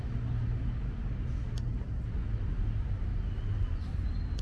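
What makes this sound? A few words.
traffic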